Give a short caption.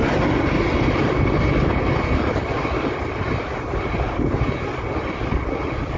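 Steady rumble of inline skate wheels rolling over pavement, with wind buffeting the phone's microphone and a few sharp clicks.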